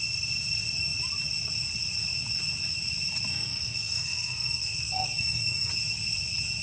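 A steady, high-pitched insect drone made of two even tones, over a low steady rumble, with a couple of faint short chirps in the middle.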